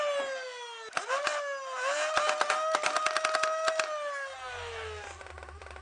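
Solenoid-powered Nerf flywheel blaster with a Daybreak flywheel cage, firing. The flywheel motors spin up to a high whine whose pitch dips each time darts pass through, while the solenoid pusher clicks rapidly in bursts. The flywheels then wind down, and a low hum comes in near the end.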